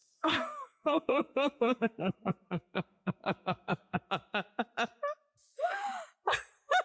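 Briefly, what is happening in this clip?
A woman laughing long and hard.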